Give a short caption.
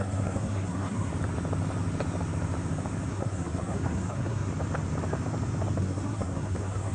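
A motor hums steadily and low throughout.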